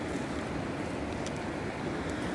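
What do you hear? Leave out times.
Steady rushing of river water, with a few faint clicks.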